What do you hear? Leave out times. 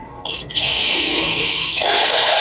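Amaxtools cordless impact driver on its top speed driving a screw into a wooden log.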